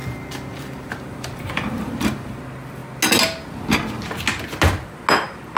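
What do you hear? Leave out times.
Kitchen things being set down and handled on a wooden cutting board: a quiet stretch.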